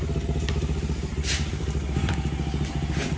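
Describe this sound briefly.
A small engine running steadily at a fast, even idle, with a few light clatters and knocks over it.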